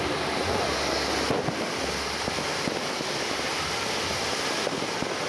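Ground firework fountain spraying crackling sparks: a steady hiss with scattered small crackling pops.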